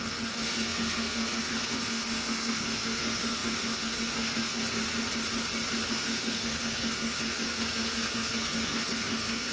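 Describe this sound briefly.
Band sawmill running steadily, a constant low hum with a high whine from the moving blade, as a teak log is fed on the carriage toward the blade.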